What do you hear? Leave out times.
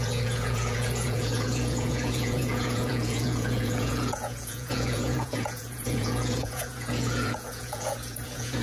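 Wet white acrylic paint being spread over a canvas with a plastic spreader.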